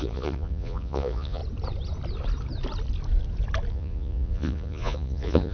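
Water lapping and trickling against a fishing boat's hull under a low steady rumble, with small clicks and knocks throughout and a sharper knock near the end. A few short high chirps come about one and a half to two and a half seconds in.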